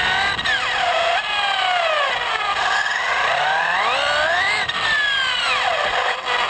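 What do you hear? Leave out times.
Brushless motor of an XRAY XB808E 1/8 electric buggy on a 6S LiPo, a Castle Mamba Monster 2200kv setup, whining up and down in pitch as the car accelerates and slows, over tyre and road noise.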